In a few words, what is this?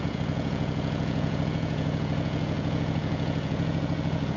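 motorcycle engine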